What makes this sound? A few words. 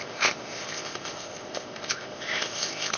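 trading cards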